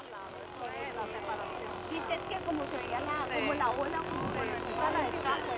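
Many people talking at once over a low, steady rumble with a constant hum.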